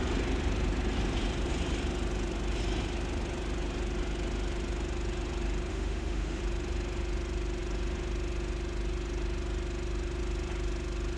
Maribor, Studenci station - train engines
train engine ideling, freight train is passing by
Maribor, Slovenia, 30 May